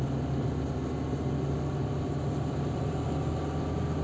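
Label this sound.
car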